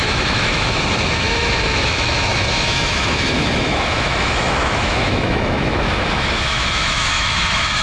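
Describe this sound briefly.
Wind rushing and buffeting the camera microphone while riding a zipline at speed, with the trolley running along the steel cable as a faint steady whir underneath.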